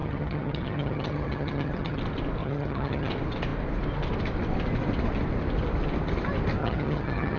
München-Flughafen, Germany - In the Square
In the Square
Oberding, Germany, 6 May 2014, 20:11